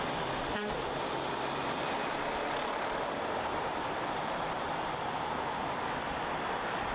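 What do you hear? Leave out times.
Heavy diesel trucks with trailers driving along a winding road, engines running steadily with tyre noise.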